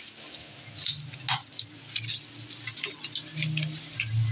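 Hands squeezing and turning raw chicken pieces in a yogurt marinade in a glass bowl: faint, irregular clicks and taps, with a faint low rumble near the end.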